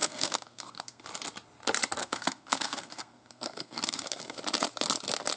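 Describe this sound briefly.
Thin clear plastic bags crinkling and rustling as they are handled, in spurts broken by short pauses.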